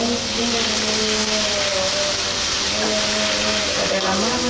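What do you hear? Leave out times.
Kangkung (water spinach) stir-frying in hot oil with a steady sizzle. A few knocks, about four, come from the stirring utensil against the pan.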